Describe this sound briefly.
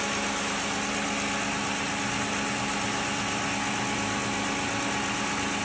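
Car engine idling steadily, an even hum that does not change. It is running with the radiator cap off and the coolant bleeder screw open, to purge trapped air from the cooling system after a top-up.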